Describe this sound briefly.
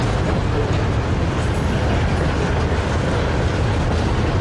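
Freight train cars rolling past close by: a steady, loud rumble of wheels on rail. Brief high-pitched wheel squeals break through several times.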